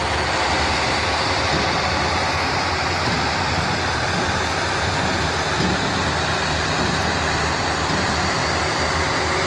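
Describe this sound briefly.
Diesel engines of a line of motor graders and a farm tractor running steadily as they grade a dirt field: a continuous, even drone with no breaks.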